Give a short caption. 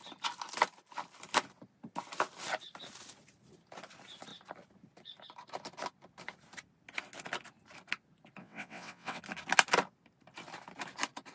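Scissors cutting through the packing tape on a cardboard parcel: an irregular run of sharp snips, crackles and scrapes, with the cardboard rustling as the box is handled.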